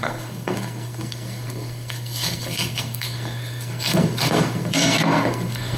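New window bracket being worked along the metal rail of a Jeep Liberty power window regulator: a few light clicks, then, past the middle, a run of short metal-on-metal scrapes and clacks as it slides on.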